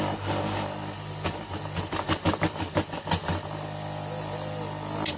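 Light taps and clicks as a flat board is pressed down onto a freshly poured plaster casting mould, over a faint steady low hum. The hum cuts off with a click near the end.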